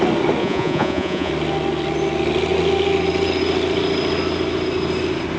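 Diesel locomotive of the Darjeeling Himalayan Railway's narrow-gauge toy train running steadily as it hauls the train uphill, a level engine hum that fades slightly near the end as the train draws away.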